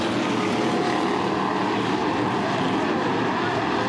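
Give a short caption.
Several V8 Thunder Stock cars racing on a dirt oval, their engines running loud and steady with overlapping engine notes throughout.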